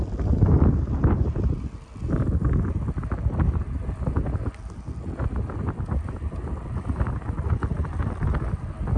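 Wind buffeting the microphone of a camera riding on a moving road bicycle, with tyre rumble on a concrete path and scattered short knocks and rattles.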